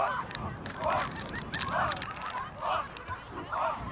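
Repeated honking calls, about one a second, each a short call that rises and falls in pitch.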